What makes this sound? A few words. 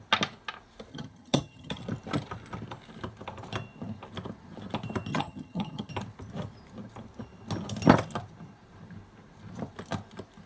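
hand tools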